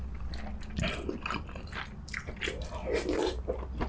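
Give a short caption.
Close-miked eating.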